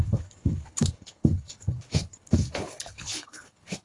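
Wet chewing and lip-smacking close to the microphone as a person eats fried tripe by hand, in short irregular bursts a few times a second.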